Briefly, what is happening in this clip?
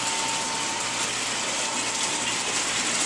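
1953 American Flyer Silver Rocket S-gauge freight train running steadily around the track: the twin-motor Alco diesel unit's motors and the wheels on the rails make a continuous mechanical running noise.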